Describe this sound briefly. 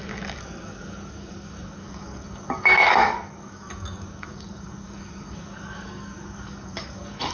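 Steel cookware and a wire-mesh strainer clinking, with liquid poured through the strainer into a bowl.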